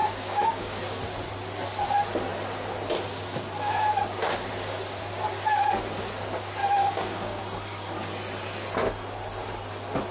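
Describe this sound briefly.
Miele Complete C3 Silence cylinder vacuum cleaner running, a quiet steady hum with an airflow hiss, while its floor tool and wand give frequent sharp clicks and knocks as they are pushed over a rug and hard floor.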